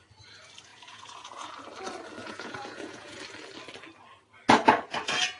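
Hot milky coffee pouring from a steel pan into a small steel cup, a soft steady splashing, followed a little under five seconds in by several sharp clinks of steel utensils knocking together.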